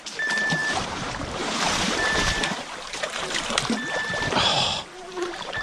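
Dip nets splashing and churning through shallow creek water, loudest about one and a half and four and a half seconds in. Over it a backpack electrofisher gives a short, steady beep four times, about every two seconds, the alarm that sounds while its anode is live in the water.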